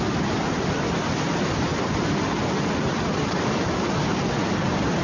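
Steady, even rush of water, typical of floodwater running through a rain-cut washout in the road.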